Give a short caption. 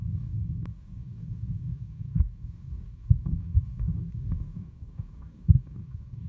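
Muffled underwater sound picked up by a camera in a waterproof housing: a steady low rumble of moving water.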